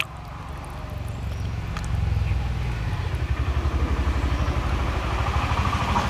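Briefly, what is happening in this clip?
A motor vehicle's engine passing close by.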